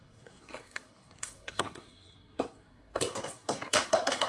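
Steel spoon stirring thick coconut chutney in a plastic bowl: scattered light taps and scrapes at first, then a busy run of clattering from about three seconds in.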